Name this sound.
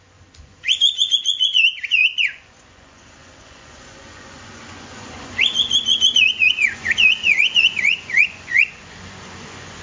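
leafbird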